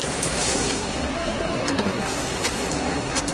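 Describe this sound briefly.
Steady low outdoor background noise with scattered light clicks and ticks as a steel tape measure is held against a stone wall.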